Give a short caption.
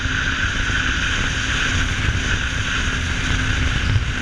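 Jet ski running at speed across a lake: steady engine and jet-pump noise with heavy wind buffeting on the camera and water rushing past.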